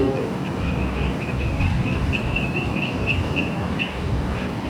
Shuishang Ln., Puli Township - Frogs chirping
Frogs chirping
Zoom H2n MS+XY